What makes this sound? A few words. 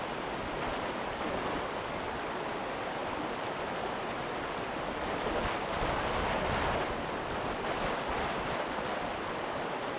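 stream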